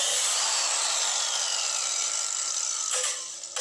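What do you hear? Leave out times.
Angle grinder with a cutoff wheel cutting into the cast aluminium case of a Mazda Miata transmission: a steady high whine over a loud grinding hiss.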